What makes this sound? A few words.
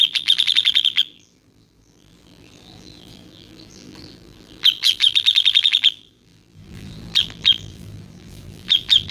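bulbul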